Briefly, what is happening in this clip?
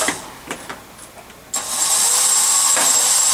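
Competition robot's electric motors running in abrupt on-off stretches: a hissing whir with a steady high whine.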